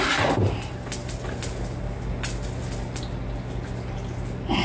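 A utensil stirring through a pot of baked beans and ground beef, a brief wet, squishy scrape about half a second long at the start. After it, only a steady low hum with a few faint clicks, and a short scrape near the end.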